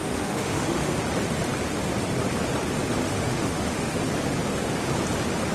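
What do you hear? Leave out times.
Steady rushing of a swift, shallow river flowing fast over stones.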